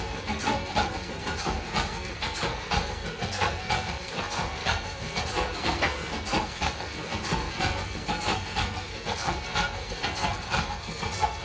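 Steady running of workshop machinery with frequent short metallic knocks, as from mechanical power presses working in a small metal-stamping shop.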